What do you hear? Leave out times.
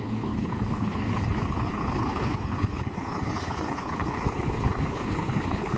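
Loud, unsteady low rumble of wind buffeting the phone's microphone.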